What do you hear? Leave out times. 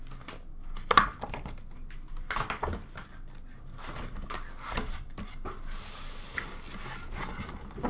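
Plastic shrink-wrap being torn off a trading-card box and crumpled, an irregular run of crinkles, tears and clicks.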